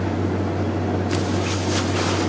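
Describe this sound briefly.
Nylon shell of a down jacket rustling and crinkling in irregular bursts as it is handled, over a steady low hum.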